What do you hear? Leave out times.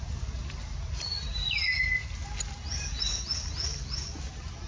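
High-pitched chirping calls, each falling in pitch, some single and drawn out, others in quick runs of several short notes, over a steady low rumble.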